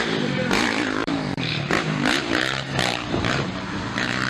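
Motocross bike engines revving hard, the pitch rising and falling repeatedly as the throttle is opened and closed through a jump and over rough dirt track.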